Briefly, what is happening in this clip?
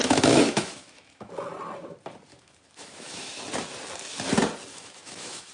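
Thin plastic bag crinkling and rustling in repeated bursts as it is handled and played with.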